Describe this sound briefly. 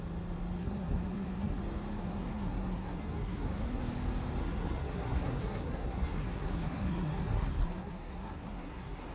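Turbocharged BMW M50 straight-six heard from inside the car's bare cabin, pulling in gear under part throttle held near zero boost. The revs rise briefly, drop back.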